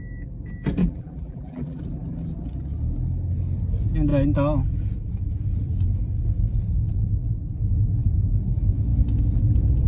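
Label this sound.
car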